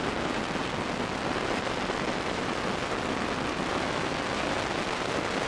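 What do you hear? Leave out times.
Steady rushing wind noise buffeting the microphone of a motorcycle at speed, with road and engine noise blended into it.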